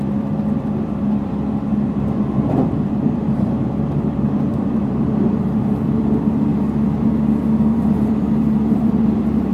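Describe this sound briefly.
Onboard running sound of a JR Central 313 series 300-subseries electric multiple unit.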